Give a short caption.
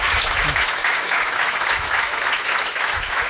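Audience applauding.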